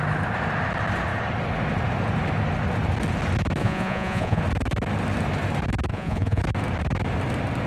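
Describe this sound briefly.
Leyland double-decker bus's diesel engine running as the bus drives along, heard from inside the lower deck as a loud, steady drone.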